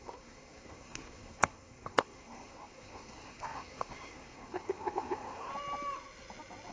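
A flock of chickens clucking, the short calls bunching up in the second half with one longer drawn-out call about five and a half seconds in. A few sharp clicks sound in the first half.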